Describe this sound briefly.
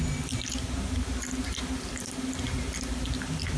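Shih Tzu licking its lips and smacking its mouth: scattered faint, short wet clicks over a low steady hum.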